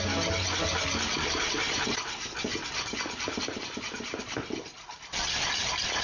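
Wire whisk beating béchamel sauce in a nonstick pan as milk is worked into the roux: a quick run of metal scraping and clicking strokes against the pan, quieter in the middle and stronger from about five seconds in.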